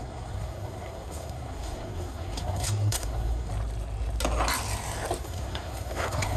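A large metal spoon stirring spaghetti in a big metal cooking pot, scraping and clicking against the pot a few times, the loudest about two and a half and four and a half seconds in, over the bubbling of the hot cooking liquid.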